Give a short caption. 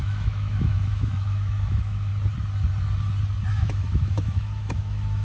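Short-handled hand hoe chopping and scraping into dry, stony soil.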